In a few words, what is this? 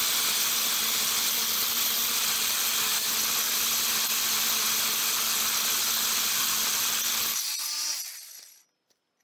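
core drill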